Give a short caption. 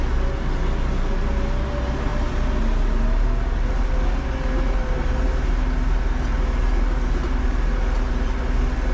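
New Holland 4030 tractor's diesel engine running steadily under load, heard from inside the cab, while it pulls a wheel hay rake through cut hay.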